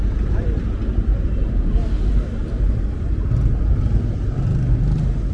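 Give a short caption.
City road traffic running steadily alongside: a low rumble of passing cars and buses.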